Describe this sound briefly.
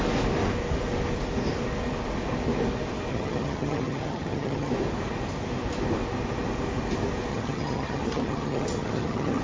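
Taiwan Railways EMU800 electric commuter train heard from inside the car while running at speed: a steady rumble of wheels on rail under a constant hum, with scattered clicks.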